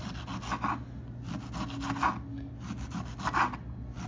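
A kitchen knife sawing through a head of cabbage on a wooden cutting board, repeated rasping strokes as the cabbage is shredded thin.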